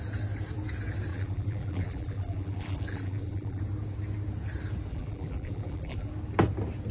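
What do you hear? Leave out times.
Outdoor ambience by a lake.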